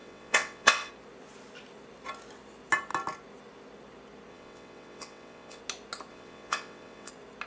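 Scattered clinks and knocks of a wooden spoon and a ceramic bowl against each other and the saucepan, as vegan margarine is scraped out of the bowl into the pot. About a dozen short strikes, a few ringing briefly.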